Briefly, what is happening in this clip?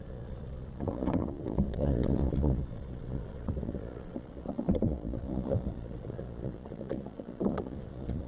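Close handling noise in a kayak: irregular knocking, rubbing and rustling against the hull and gear.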